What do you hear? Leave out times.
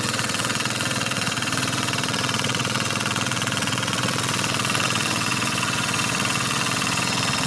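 Kubota single-cylinder diesel engine of a Quick two-wheel hand tractor running steadily while its rotary tiller churns through wet rice-field soil.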